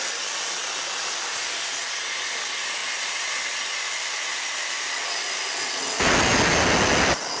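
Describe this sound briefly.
Power tool spinning a dry diamond core drill bit, running steadily, with loud grinding spells as the bit cuts.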